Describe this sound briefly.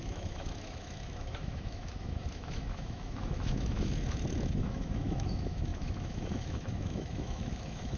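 A bicycle rolling over stone paving: steady rolling and riding noise.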